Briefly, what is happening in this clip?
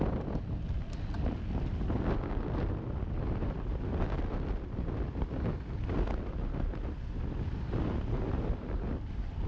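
Wind buffeting a GoPro's microphone as a mountain bike rides fast over a dirt trail, a steady low rumble with irregular surges of tyre and frame rattle over the ground.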